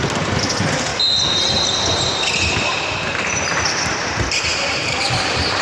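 Basketball game play: a ball bouncing on the court in repeated thuds, with several high squeaks from sneakers on the floor.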